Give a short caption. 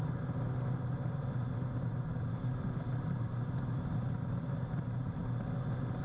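Yamaha FX SVHO WaveRunner's supercharged engine running steadily at high speed, about 66 mph, a constant drone that does not change in pitch or level.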